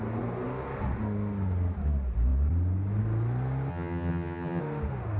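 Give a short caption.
A lifted off-road 4x4 on mud tyres, its engine revving up and falling back again and again as it works through a deep muddy rut.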